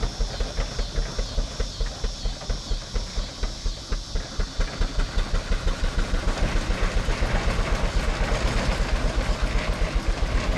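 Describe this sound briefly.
Port Huron steam traction engine chuffing steadily as it drives and climbs a hill under load, with steam hissing between the beats.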